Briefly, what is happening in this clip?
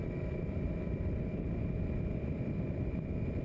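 Suzuki M800 V-twin motorcycle cruising steadily at road speed, its engine running under a loud, steady rush of wind over the mounted action camera.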